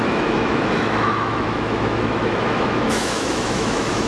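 Osaka Midosuji Line 21 series subway train coming to a stop at an underground platform, a steady rumble. About three seconds in, a sudden hiss of air starts and keeps going.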